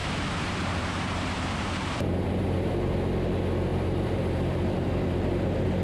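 Zenith CH 750 Cruzer light aircraft in cruise flight: a steady engine and propeller drone, first heard from outside the fuselage under a heavy rush of wind. About two seconds in it switches to the more muffled, even engine hum inside the cabin.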